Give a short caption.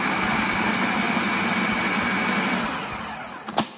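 Food processor motor running steadily as the blade beats buttercream, with a low hum and a steady whine.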